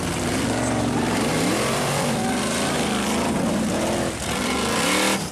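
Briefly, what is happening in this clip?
Engines of several tube-frame racing buggies revving hard and unevenly, rising and falling in pitch and overlapping, as they claw up a rocky dirt hill.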